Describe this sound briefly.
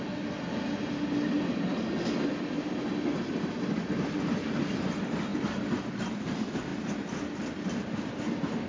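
Manifest freight cars (covered hoppers, tank cars and boxcars) rolling steadily past trackside: a continuous rumble of steel wheels on rail with fast clickety-clack and a steady hum underneath.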